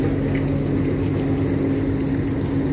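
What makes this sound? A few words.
boat engine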